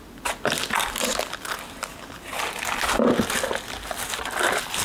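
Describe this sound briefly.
Plastic packaging and bubble wrap rustling and crinkling as hands unpack a box, in irregular bursts with a few sharp clicks and quiet gaps between.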